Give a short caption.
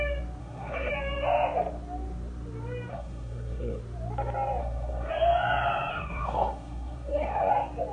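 A two-year-old girl crying in a run of sobbing wails, picked up by a baby monitor, just woken and frightened. A steady low hum runs under the cries.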